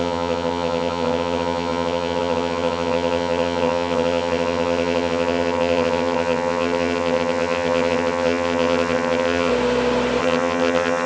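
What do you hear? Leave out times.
Diesel engine of a multi-trailer road train running at a steady low speed through floodwater. It is a constant droning hum that grows gradually louder as the truck approaches.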